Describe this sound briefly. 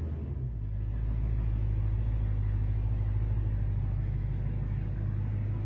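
Chrysler 300 SRT8's 6.4-litre 392 Hemi V8 idling low and steady as the car creeps out in reverse.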